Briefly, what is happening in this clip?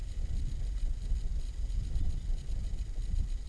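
Wind buffeting a small camera microphone, giving a low, uneven rumble that rises and falls.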